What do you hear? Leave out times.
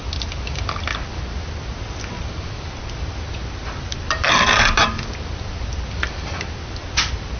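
A metal serving spoon dishing chicken chili from a pot into a ceramic bowl.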